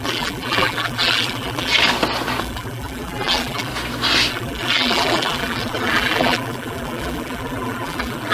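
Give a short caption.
Pages of a softcover comic book being turned by hand.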